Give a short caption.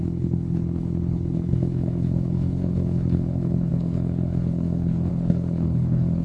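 Audi A4 B9 allroad exhaust, straight-piped through a catless downpipe, a Vibrant bottle-style resonator and a Vibrant Street Power muffler.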